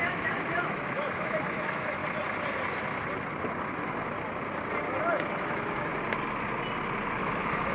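Steady street traffic noise: a constant rush of vehicles moving along a road, with faint distant voices.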